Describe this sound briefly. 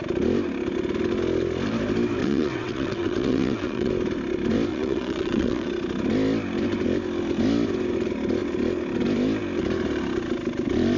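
KTM 300 two-stroke dirt bike engine revving up and down in quick repeated swells as it is ridden along a forest single track.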